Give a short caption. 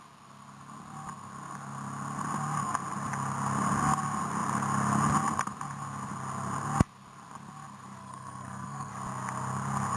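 Off-road vehicle's engine under throttle on a dirt track.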